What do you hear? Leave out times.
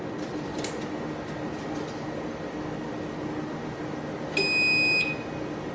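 Cuisinart four-slice toaster signalling that its cycle is done, with three loud beeps at one high pitch.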